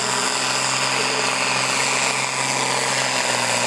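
John Deere farm tractor's diesel engine running flat out under heavy load as it drags a weight-transfer sled in a tractor pull, a loud, steady engine note that holds without a break.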